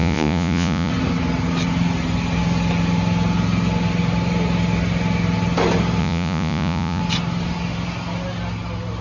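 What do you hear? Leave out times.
A car engine idling steadily, a low hum that shifts slightly in pitch.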